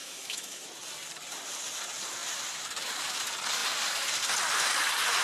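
Peltonen Metsä Step forest skis swishing and crunching over snow as the skier strides along, growing louder as the skier comes close.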